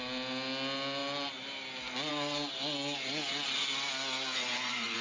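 Simson moped's two-stroke single-cylinder engine held at high revs, its pitch steady, dipping just under one and a half seconds in and wavering up and down for about a second before holding steady again, then falling away near the end.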